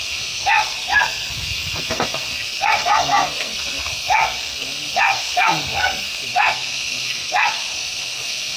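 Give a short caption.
A dog barking repeatedly in short, irregular barks, some in quick pairs and threes, over a steady high-pitched hiss.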